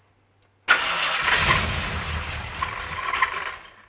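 A 1970s Ford Torino's engine being started: the starter turns it over about a second in and it catches and runs. Its sound dies away again near the end.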